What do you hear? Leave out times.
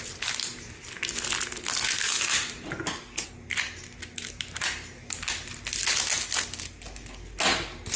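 Tight plastic packaging being crinkled and pulled at by hand.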